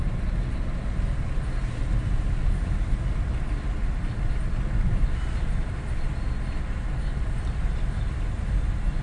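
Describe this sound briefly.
Steady low rumble of a car's engine and tyres on a paved road, heard from inside the cabin while driving.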